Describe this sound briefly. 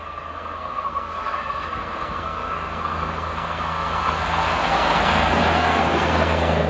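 Indian Railways WAP-4 electric locomotive and its LHB coaches passing at speed.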